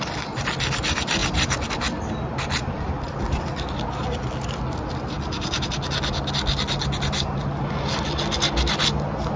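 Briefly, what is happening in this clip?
Fine-grade sandpaper rubbed by hand over the metal body of a 1.6 HDi diesel fuel injector.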